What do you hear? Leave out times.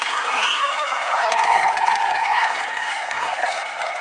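Audience applauding and cheering.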